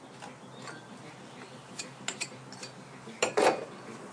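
A hand tool clinking against a metal sand-casting flask while the pouring hole is cut into the packed sand. A few light clicks, then two sharp metallic knocks in quick succession about three and a half seconds in.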